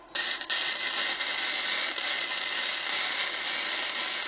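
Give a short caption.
Forney Easy Weld 140 wire-feed welder running full weld beads on steel angle iron.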